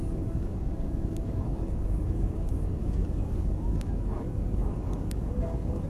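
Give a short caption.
Jet airliner's engines at takeoff thrust heard from inside the cabin: a steady, deep roar as the plane lifts off the runway and climbs.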